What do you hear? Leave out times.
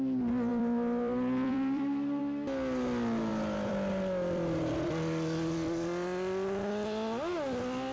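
Racing motorcycle engines at high revs, one bike after another in short clips, among them a Honda 600 and a small Tesi 190 pit bike. The pitch climbs with the throttle through each gear and drops on the downshifts.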